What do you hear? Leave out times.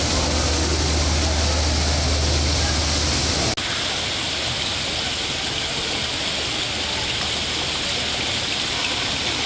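Steady rushing of running water.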